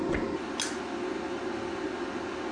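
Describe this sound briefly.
A power tool runs in several long bursts with a slightly wavering pitch, and a few sharp hammer blows land between them, during work to free a seized CV axle.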